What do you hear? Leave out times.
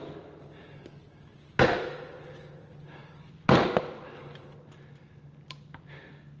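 Axe blows into the base of a leaning tree.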